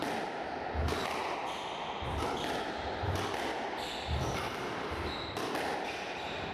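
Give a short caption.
Squash rally: the ball cracked by racquets and hitting the walls over and over, with shoes squeaking on the wooden court floor between shots.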